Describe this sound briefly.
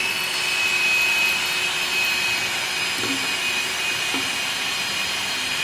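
Compressed air blowing steadily through a thin-nozzled air gun into the machine's parts: a loud hissing rush with a high whistle.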